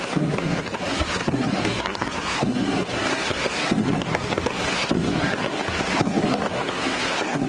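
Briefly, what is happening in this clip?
Fireworks display going off in a continuous barrage: many sharp bangs and crackles, one after another, over low booms.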